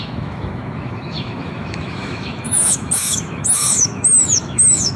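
Baby black squirrel giving a run of high-pitched, downward-sliding squeaks, about two a second, starting about halfway through. It is a cry for its mother.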